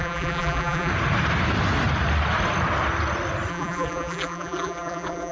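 Insects trilling steadily at a high pitch, with a rushing noise and low rumble that swells in the middle for about three seconds and then fades.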